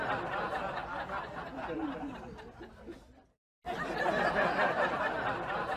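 A crowd of people laughing and chattering together. It fades away, cuts out for a moment about three and a half seconds in, then starts again abruptly at full strength.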